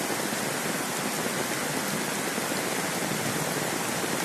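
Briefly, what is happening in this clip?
Rain falling steadily on corrugated metal roofs and foliage: a continuous, even hiss of rain with no let-up.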